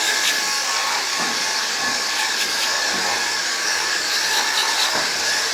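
A steady machine-like hiss with a faint high whine runs throughout. Faint scratches of a pencil on paper come and go over it.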